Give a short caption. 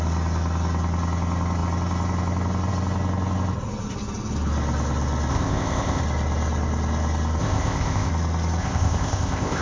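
Scania R500's V8 diesel engine with open exhaust pipes, driving and pulling hard with a deep, steady drone.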